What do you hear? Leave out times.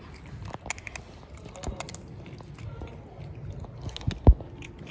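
Kittens crunching and chewing dry cat kibble, a patter of small irregular clicks.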